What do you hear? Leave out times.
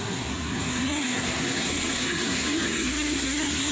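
Road traffic.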